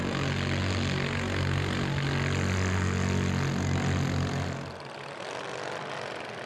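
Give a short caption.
Modified rice tractor engines running hard.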